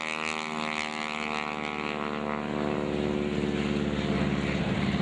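Stearman biplane's radial engine and propeller passing by, the engine note falling slowly in pitch over the first few seconds, then turning rougher and a little louder near the end.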